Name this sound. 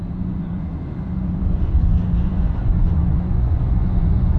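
vehicle engine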